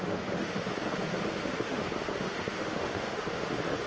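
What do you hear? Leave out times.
Steady rain falling on rocks and leaves, a continuous even hiss.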